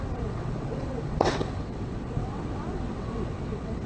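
One sharp smack of a baseball striking, about one and a half seconds in, over faint distant shouts of players.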